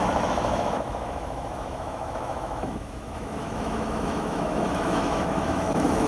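Chevrolet Suburban driving along a paved road: a steady engine and tyre noise that dies down over the first few seconds, then swells again.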